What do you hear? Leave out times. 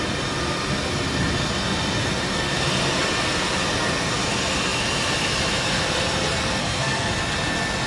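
An ÖBB Taurus electric locomotive and its passenger coaches running past close by: a steady rolling noise of wheels on rail with faint steady whining tones.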